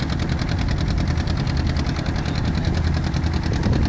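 Boat engine running steadily with a fast, even throb.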